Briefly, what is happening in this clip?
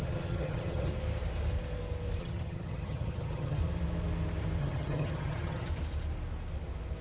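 Scania N230UD double-decker bus running along the road, heard from inside the passenger saloon: a steady low rumble of engine and drivetrain.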